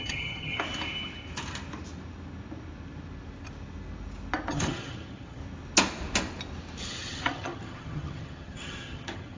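Hand wrench clicking and scraping against the steel blade screws of an electric paper cutter as they are given a final tightening, in irregular metal clicks with a sharp one about five and a half seconds in. A high steady tone stops about a second in, over a low steady hum.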